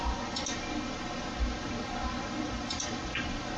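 A few faint computer mouse clicks, spaced a second or more apart, against near silence. They are the clicks that place points while drawing lines in a CAD sketch.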